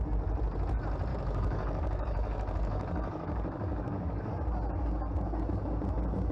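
Loud crowd din of many voices, with the engine of a truck running close by under it as a steady low rumble.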